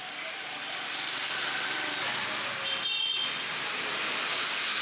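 Road traffic passing close by, a vehicle growing louder toward the end, with a short high horn toot about three seconds in.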